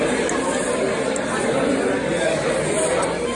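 Restaurant dining-room chatter: many people talking at once in a steady babble of voices.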